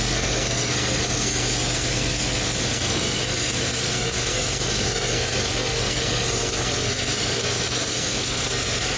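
Blueberry packing-line machinery running: roller conveyors and the filling machine make a steady mechanical drone with a constant low hum.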